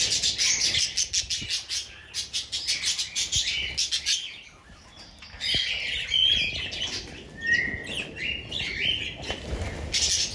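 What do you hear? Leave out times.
A flock of budgerigars chattering and chirping in a dense, continuous warble.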